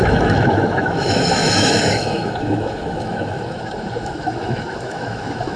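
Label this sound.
scuba regulator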